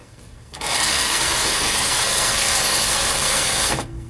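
Electric sewing machine running at a steady speed, stitching a seam through pieced quilt fabric. It starts about a second in and stops abruptly shortly before the end.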